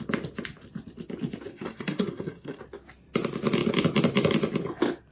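Clear transfer tape with a vinyl decal being rubbed with a plastic scraper and peeled off its gridded backing: a run of short scratchy strokes, then about three seconds in a louder, continuous crackle of tape pulling away that lasts nearly two seconds.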